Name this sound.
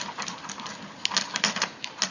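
screwdriver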